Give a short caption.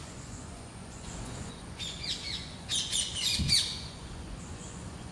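Rose-ringed parakeets calling.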